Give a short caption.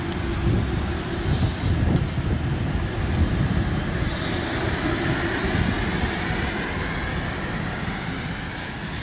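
Neoplan trolleybus with Škoda traction equipment pulling away past the camera: a low rumble with a faint electric whine that rises in pitch as the bus accelerates.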